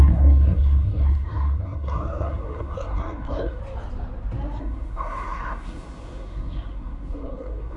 shouzu, china, bells - shouzu, china, drum
drum, tower, play, china, shouzu